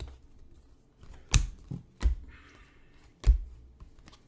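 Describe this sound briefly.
Prizm basketball card pack wrappers being torn open and crinkled, in three longer stretches, with scattered sharp taps and clicks from cards being handled on a table.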